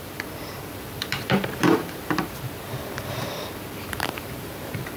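A few light clicks and knocks of small objects being handled on a hard surface: a quick cluster about one and a half to two seconds in, then single ones a little later and near the four-second mark, against quiet room tone.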